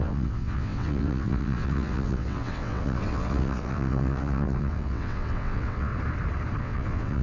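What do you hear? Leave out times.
Mountain bike descending a loose, rocky trail at speed, heard from a helmet camera: a steady rush of wind over the microphone with tyres rolling over stones and the bike clattering and knocking.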